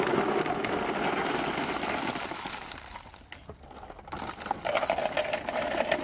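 Many small hollow plastic balls pouring out of a plastic tub in a rapid clatter, in two pours with a short lull a little before halfway.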